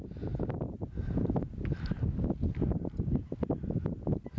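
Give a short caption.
Wind buffeting the camera microphone in uneven gusts, a rumbling noise that rises and falls throughout.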